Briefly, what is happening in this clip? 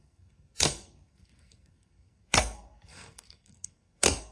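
Slime being squeezed and pressed by hand, giving sharp crackles and pops.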